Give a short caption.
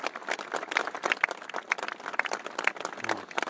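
Audience applauding, many hands clapping at once.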